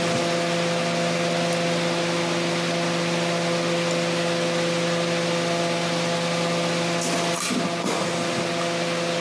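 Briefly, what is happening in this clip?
Steady machine hum with a hiss under it, typical of a lampworking bench's motor or fan.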